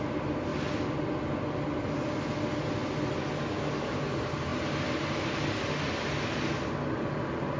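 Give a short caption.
Argon gas hissing from a TIG welding torch, coming on in a few short spurts.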